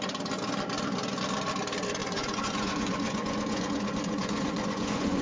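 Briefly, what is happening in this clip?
Ford GT40's V8 engine running with its rear bodywork open and exhaust headers exposed, idling steadily.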